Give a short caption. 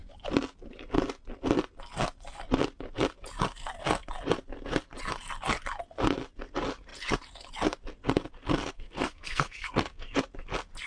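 Crunching and chewing of hard ice coated in matcha powder: a dense, uneven run of sharp cracks as the ice is bitten and ground between the teeth.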